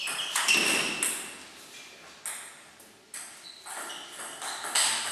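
Table tennis ball clicking off paddles and the table in a rally, a string of sharp, unevenly spaced pings with a quieter gap in the middle.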